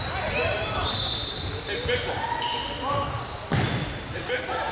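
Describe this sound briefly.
Basketball game on a hardwood gym court: a ball bouncing as it is dribbled, short high-pitched sneaker squeaks, and indistinct voices, all echoing in the large hall.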